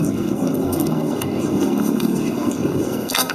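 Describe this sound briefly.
Soft taps and clicks of chopped fruit and egg peels dropped by hand into a glass jar.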